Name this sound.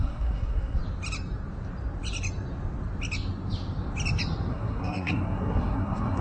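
bulbul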